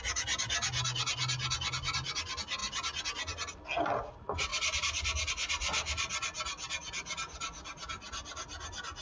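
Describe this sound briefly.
Sandpaper rubbed by hand in quick back-and-forth strokes over a foam RC airplane wing, smoothing the roughened foam left after steaming out a dent.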